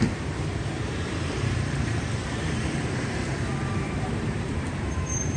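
Steady street traffic noise from motorbikes and scooters, with a short knock about a third of half a second in.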